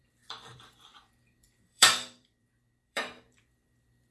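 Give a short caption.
A steak knife and fork scraping and clinking against a dinner plate while cutting a T-bone steak.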